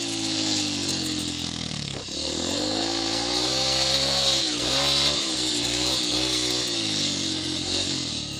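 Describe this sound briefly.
Dirt bike engine under load on a steep dirt hill climb.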